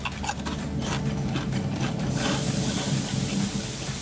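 A crisp Pringles chip being bitten and chewed: a run of short crunching crackles over the first couple of seconds, then softer chewing, over a low steady hum.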